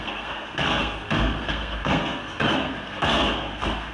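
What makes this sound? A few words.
spinning bar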